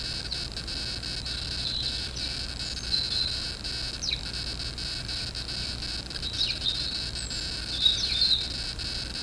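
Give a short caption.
Small garden birds giving short chirps and calls in scattered little clusters.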